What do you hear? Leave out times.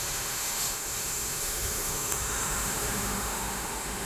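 DJI FPV quadcopter drone in flight, its propellers giving a steady insect-like buzz.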